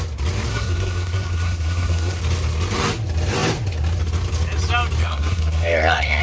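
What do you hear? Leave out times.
V8 drag-car engine turning over on the starter without staying running.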